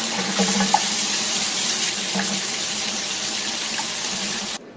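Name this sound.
running water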